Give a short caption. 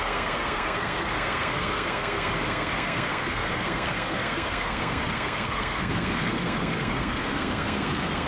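Very heavy rain falling steadily, with water streaming off a roof edge onto the flooded ground.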